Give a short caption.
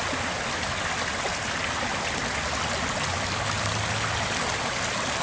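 Shallow rocky brook rushing and splashing over stones in small cascades.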